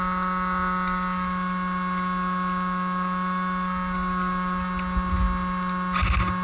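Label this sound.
electrical hum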